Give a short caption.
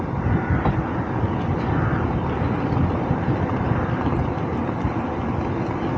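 Wind buffeting the microphone of a camera on a moving bicycle: a steady low rumble.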